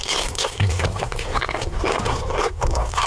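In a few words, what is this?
fried chicken crunching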